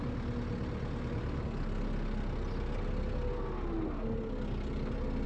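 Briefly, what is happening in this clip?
A few sharp clicks.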